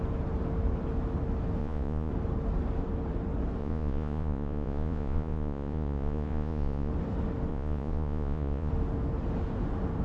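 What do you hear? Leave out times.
A ferry's engine running: a steady low drone with a constant hum over it.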